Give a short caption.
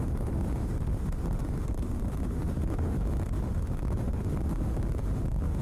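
Loud, steady wind buffeting on the microphone from a Kawasaki KLR650 motorcycle riding at freeway speed, with the bike's engine running underneath.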